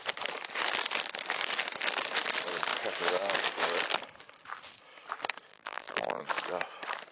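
Crinkling and rustling of a bag of hamster food as it is shaken out onto the ground, dense and continuous for about four and a half seconds, then stopping. Short murmurs of a man's voice come in twice in the quieter second half.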